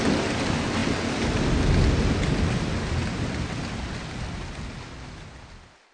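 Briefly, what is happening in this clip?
Thunderstorm: steady rain with several low rolls of thunder swelling and dying away.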